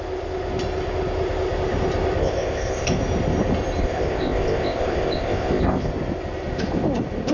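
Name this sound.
train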